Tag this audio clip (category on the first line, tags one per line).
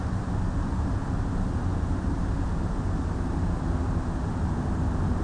Soundscapes > Nature
sound-installation
raspberry-pi
modified-soundscape
nature
data-to-sound
weather-data
natural-soundscape
artistic-intervention
phenological-recording
alice-holt-forest
field-recording
soundscape
Dendrophone